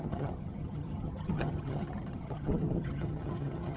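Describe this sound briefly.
Wind buffeting the microphone on a moving boat, with water rushing along the hull and a few sharp knocks.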